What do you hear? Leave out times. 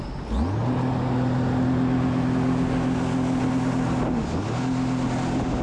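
Sea-Doo personal watercraft engine running under way, with wind and water spray rushing past.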